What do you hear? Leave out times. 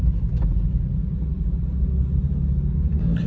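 Car driving on a rough unpaved road, heard from inside the cabin: a steady low rumble of engine and tyres.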